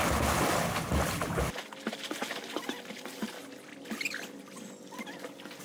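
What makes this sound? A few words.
water splashing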